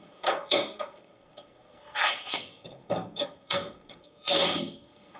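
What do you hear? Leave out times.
Irregular knocks, clicks and clatter of hand tools and parts being handled while fitting a part onto a table saw.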